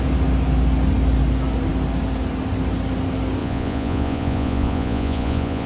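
Steady machine hum with one constant low tone under an even whirring noise, unchanging throughout.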